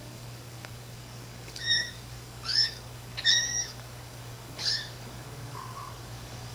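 One-month-old Siamese kitten giving four short, high-pitched squeaking mews while play-fighting with its littermate. A steady low hum runs underneath.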